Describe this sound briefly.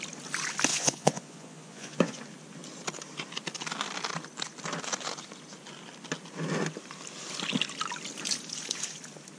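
Slush skimmer scooping in an ice-fishing hole, with water trickling and splashing back into the hole. Scattered knocks and taps from handling gear on the ice.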